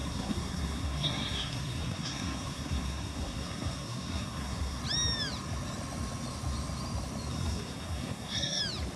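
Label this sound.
animal call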